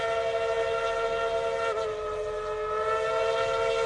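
Steam whistle of 1917 Baldwin steam locomotive No. 12 blowing one long, steady blast, with a brief dip in pitch about two seconds in.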